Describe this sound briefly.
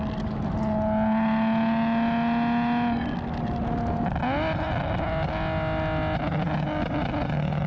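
Infiniti G37 sedan's 3.7-litre V6 heard close to its SOHO 3-inch single-exit exhaust with resonated test pipes while driving at road speed, over steady tyre and wind noise.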